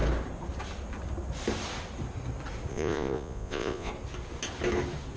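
Screwdriver prying and working at a car's plastic windshield cowl panel and trim: a dull bump near the start, a louder scraping knock about two and a half seconds in, then scattered small clicks and scrapes of plastic.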